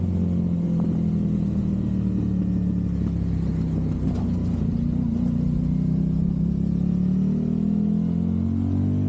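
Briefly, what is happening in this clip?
Aprilia RS660's parallel-twin engine through a Mivv Delta Race slip-on exhaust, running at steady revs while the bike cruises.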